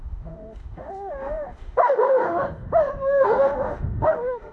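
Dog barking in a run of repeated barks, a few quieter ones first and then loud barks from about two seconds in: a guard dog barking at the helper on its handler's cue during protection work.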